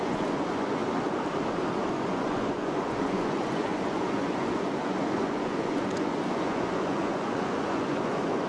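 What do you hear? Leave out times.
Steady rushing water, an even hiss with no single splashes or surges standing out.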